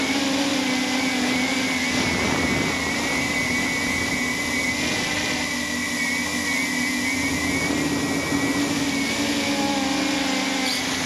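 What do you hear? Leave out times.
Walkera UFO MX400 quadcopter's motors and propellers whining steadily, heard from the camera mounted on the craft itself, the pitch wavering slightly as the rotors speed up and slow down in flight.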